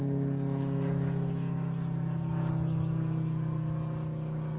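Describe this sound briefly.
Moki 400 cc radial engine of a half-scale Gee Bee R2 model airplane in flight, running steadily; its pitch and loudness fall slightly as the plane moves away.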